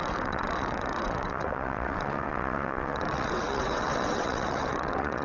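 Steady outdoor background rumble, even and without distinct events, with a faint thin high tone throughout.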